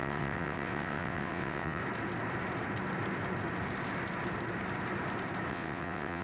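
Loud, steady vehicle noise with a low engine hum underneath.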